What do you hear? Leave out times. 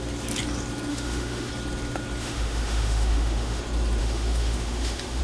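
Tap water running into a kitchen sink over a steady low hum, with scattered knocks and clicks as a large anglerfish is handled and cut with a knife on a cutting board.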